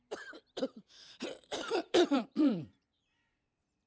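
A woman coughing in a run of short coughs and clearing her throat, stopping about three seconds in.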